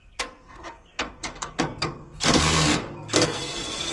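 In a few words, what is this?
impact driver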